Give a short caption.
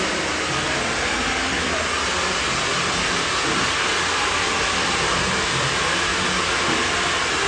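Steady, even hiss of an electric blower running, with a faint low hum beneath.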